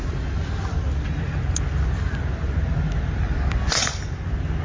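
A single sharp crack about four seconds in: one shot from a .22 Brocock ConceptLite PCP air rifle, over a steady low outdoor rumble.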